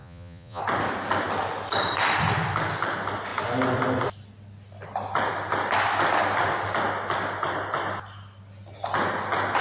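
Table tennis ball clicking off the rackets and the table in quick rallies: three runs of rapid sharp knocks, each broken off by a short pause.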